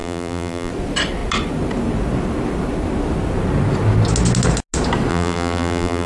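A metal spoon clicking against a frying pan and an egg bowl as egg-dipped meat patties are laid in: two light taps about a second in, then a quick rattle of clicks a little after four seconds that ends in a sudden cut.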